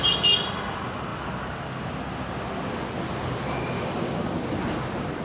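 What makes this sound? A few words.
vehicle horn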